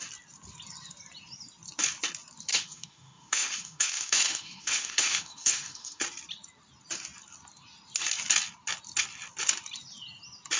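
Vervet monkey eating dried maize kernels: irregular crisp crunches and clicks as it picks kernels off a corrugated metal roof and chews them.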